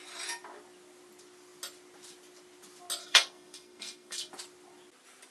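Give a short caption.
Steel hand tools (chisels, saws and steel rules) being handled on a wooden workbench: scattered light clinks and knocks as they are picked up and set down.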